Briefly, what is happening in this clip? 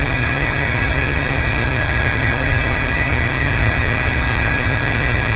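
Steady hum with a few faint, unchanging high tones over it: room tone with no events.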